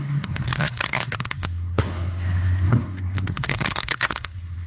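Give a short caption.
A 21-shot consumer fireworks cake firing its shots one after another.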